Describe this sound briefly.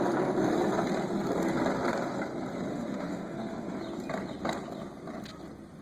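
Hard plastic wheels of a toddler's push-along ride-on toy car rolling over a concrete driveway.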